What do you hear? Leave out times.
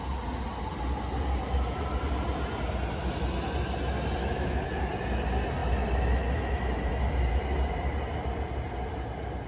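Beijing Subway Line 8 train accelerating out of the station, heard from the platform.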